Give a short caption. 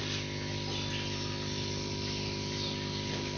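Steady low hum made of several fixed tones, like an electrical appliance or machine running, with faint scattered light ticks and scratches over it.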